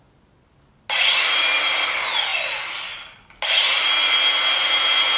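Hikoki G3613DE 36-volt brushless cordless angle grinder switched on twice, running free. Each time it winds up through its soft start to a steady high whine. The first run is stopped by the motor brake, its pitch falling away within about a second. The second run starts just past the middle and keeps running.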